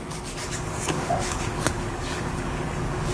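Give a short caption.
Tarot cards being handled in a flip-through: soft rubbing of card stock with light clicks and taps.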